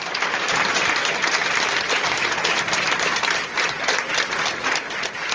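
Audience applauding, a dense clapping that thins toward scattered individual claps near the end.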